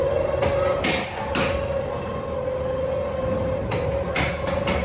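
Ghost-train dark ride: a series of sharp bangs and knocks, a few close together about a second in and another cluster near the end, over a steady droning tone.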